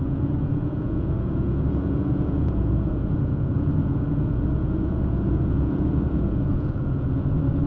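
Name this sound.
bus engine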